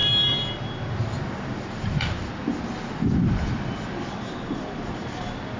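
Marker pen writing on a whiteboard: faint, short scratching strokes as letters are drawn, with a brief high squeak right at the start and a soft low thump about three seconds in.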